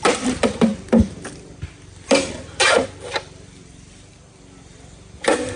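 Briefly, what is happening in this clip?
Cutlass (machete) blows splitting green bamboo poles.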